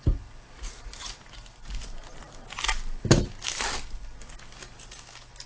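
Plastic wrapper of a Topps Baseball 2022 Series 1 card pack being crinkled and torn open by hand in several short rips, the loudest about three and a half seconds in, after a soft knock a little under half a second in.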